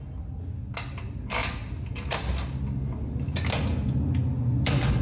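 Electric rim door lock being worked with a key: five sharp metallic clicks of the cylinder and bolt, spaced about a second apart. This is a test of its newly fitted outside key cylinder.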